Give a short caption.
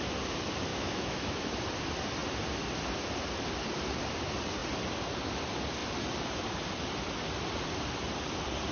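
Mountain stream rushing over boulders below a waterfall, a steady hiss of water.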